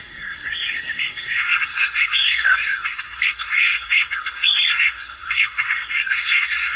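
A flock of ducks calling: many high chirping and whistling calls overlapping without a break, getting busier about a second in.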